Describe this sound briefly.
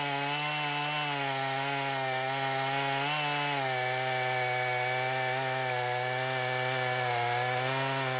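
Large Husqvarna two-stroke chainsaw held at full throttle while cutting through a big log, its engine pitch wavering slightly and sagging briefly a couple of times as the chain bites into the wood.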